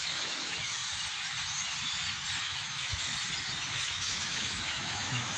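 Continuous dense chatter of a huge flock of thousands of birds calling at once, the many small calls blending into a steady hiss.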